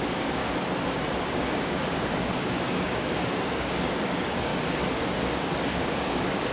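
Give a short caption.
Handheld electric drill running continuously with a steady, even whir as its spinning attachment dabs paint onto a wall.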